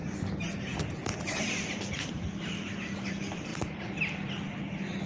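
Birds chirping over a steady low hum, with two sharp clicks about two and a half seconds apart, the first the louder.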